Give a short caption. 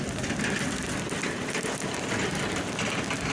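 Narrow windrows of harvest chaff and straw burning in a stubble paddock.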